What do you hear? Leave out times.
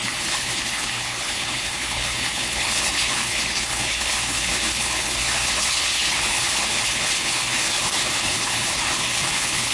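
Raw pork ribs sizzling in hot oil and garlic in a nonstick pan as they are laid in with tongs, piece by piece.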